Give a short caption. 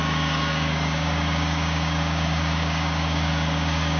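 Kubota BX25's three-cylinder diesel engine running steadily while the front loader works a gravel pile.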